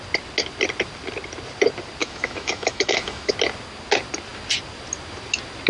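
Small camera-handling noises from a Nikon D90 DSLR body and lens as a lens is fitted onto the mount: faint, irregular clicks and taps, with one sharper click a little after four seconds in.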